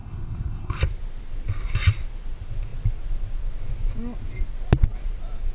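Low steady rumble of wind and handling on a body-mounted camera during a rock climb. Two short scuffs come about a half and one and a half seconds in, and a single sharp knock about four and a half seconds in.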